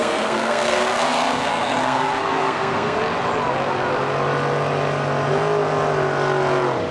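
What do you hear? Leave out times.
Two Chevrolet drag cars launching side by side at full throttle. The engines climb in pitch, drop back at each gear change.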